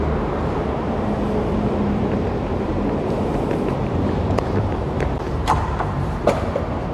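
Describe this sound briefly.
Steady low rumble of distant street traffic.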